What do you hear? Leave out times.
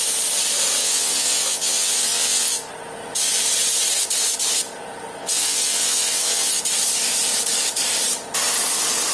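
Compressed-air paint spray gun spraying a steady hiss, cut by short breaks each time the trigger is released, eight or so times.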